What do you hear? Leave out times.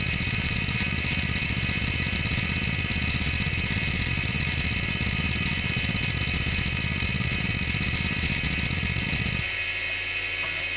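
Fujitsu M2903SGM 5400 rpm SCSI hard drive seeking rapidly and continuously, a dense rattling chatter over a steady high-pitched whine.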